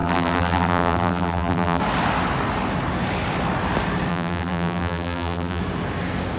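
Floatplane's propeller engines running as it slows on the water just after landing: a steady low hum with a broad hiss that gradually fades.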